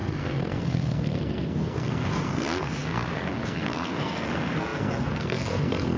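Several motocross bikes' engines racing on a dirt track, revving up and down through the gears, with one sharp rev sweep about two seconds in.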